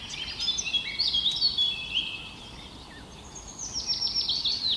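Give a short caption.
Several small songbirds singing together, a busy overlapping run of high chirps and trills.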